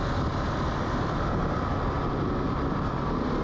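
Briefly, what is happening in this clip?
Motorcycle engine running on the move, its pitch rising and falling several times with the throttle, over steady wind noise on the microphone.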